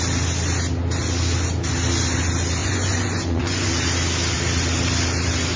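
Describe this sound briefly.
Spray gun hissing steadily as it sprays gold paint. The hiss cuts out briefly many times as the trigger is let off.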